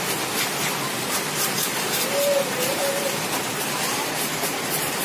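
Brush strokes scrubbing dust and cobwebs off the back of a CRT television: faint, irregular scratching and rustling.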